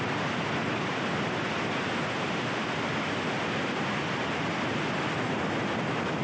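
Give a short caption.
Compressed air hissing from an air hose blown over a car engine to clear off dust.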